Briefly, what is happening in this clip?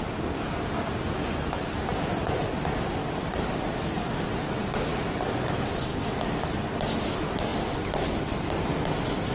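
Chalk writing on a chalkboard: faint scratching strokes with many sharp taps as the chalk touches down for each letter and line.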